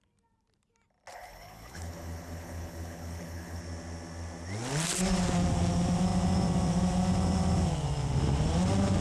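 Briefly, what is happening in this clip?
Blade 350QX quadcopter's electric motors and propellers.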